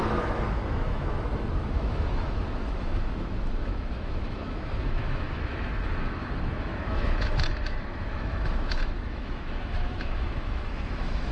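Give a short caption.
Street traffic heard from a moving bicycle: cars passing, swelling and fading over a steady low rumble, with a few sharp clicks late on.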